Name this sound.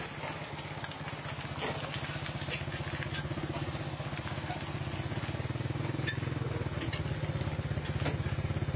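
engine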